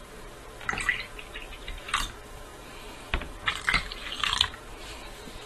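Red cabbage juice poured in short, faint spells into small plastic pots, with light splashing and dripping.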